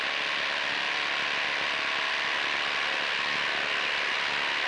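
Flex cordless impact driver hammering steadily without a break as it drives a 4-inch lag screw into a log, under heavy load.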